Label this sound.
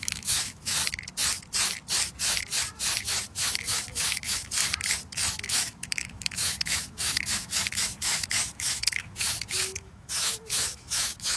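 spray can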